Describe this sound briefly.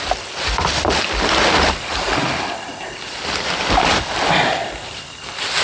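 Heap of freshly cut weeds and dry grass stems rustling as it is handled, in several swishing bursts.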